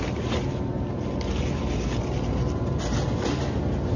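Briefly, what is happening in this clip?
Plastic-wrapped cases of bottled water being lifted and loaded into a shopping cart: rustling plastic and a couple of short knocks, over a steady low hum.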